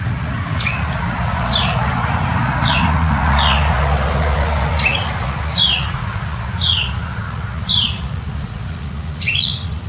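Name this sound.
bird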